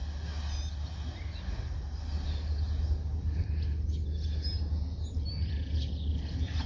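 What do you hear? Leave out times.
Outdoor rural ambience: a steady low rumble, typical of wind on the microphone.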